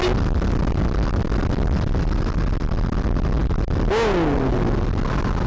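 Motorcycle riding at road speed: a steady rush of wind on the microphone over the running engine. About three and a half seconds in, a short sound slides down in pitch.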